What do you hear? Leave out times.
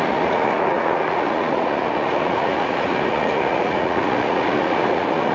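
Dhauli Express passenger train running along the track, heard from an open coach doorway: a steady, loud noise of the coaches' wheels on the rails.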